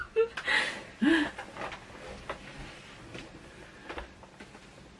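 A short trailing laugh and breaths, then a few faint knocks as a boxed Funko Pop vinyl figure is lifted and handled.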